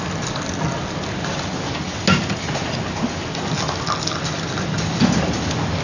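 Hot water poured from an electric kettle into a glass tea cup, a steady pouring stream, with one sharp clink about two seconds in.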